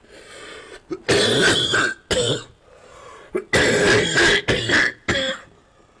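A man's coughing fit: several hard, rough coughs in clusters, with ragged breaths between them.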